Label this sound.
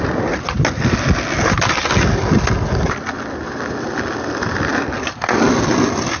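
skateboard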